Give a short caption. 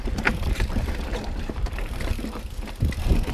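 Mountain bike rolling fast down a rocky, rooty dirt singletrack: tyres rumbling and crunching over rock and roots, with the bike rattling and knocking on each bump and a steady low rumble of wind on the microphone. The knocks come in heavier clusters as the bike crosses rougher patches.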